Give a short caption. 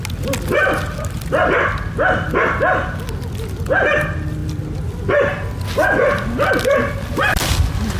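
Dog barking repeatedly in quick runs of three or four short barks.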